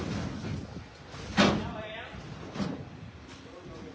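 Voices in the background with a loud knock or bang about one and a half seconds in and a smaller one near three seconds.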